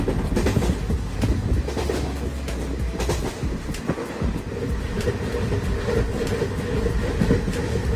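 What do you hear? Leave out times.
Porbandar–Muzaffarpur Express running at speed, heard from inside the coach: a steady rumble of wheels on the rails with clickety-clack over the joints, and a few sharper clatters along the way.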